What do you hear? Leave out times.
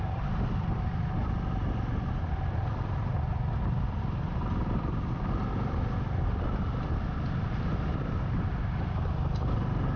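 A vehicle engine running steadily while driving along, mixed with constant rumbling road and wind noise.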